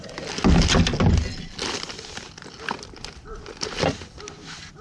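Knocks and thumps as a freshly caught largemouth bass is handled in a landing net on a kayak. A loud knock opens it, a cluster of knocks follows about half a second in, and a few lighter knocks come after.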